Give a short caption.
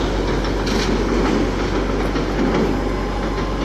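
SNCF TER double-deck electric multiple unit running away along the platform and into a tunnel: a steady rumble with light clacking of the wheels.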